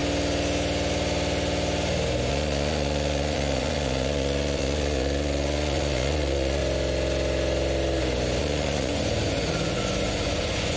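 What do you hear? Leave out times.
An engine running at a steady idle.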